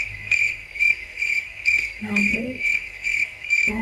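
Cricket chirping: a steady, high, shrill chirp pulsing about three times a second, which starts and cuts off abruptly.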